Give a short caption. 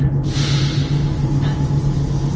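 Steady low machine drone with a faint steady tone above it, from an inline magnetron sputtering coating line running in its hall. Several short hissing knocks come through it.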